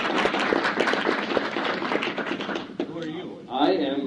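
Audience applauding, many hands clapping on a mono cassette recording; the applause dies away about three seconds in, and a man starts speaking near the end.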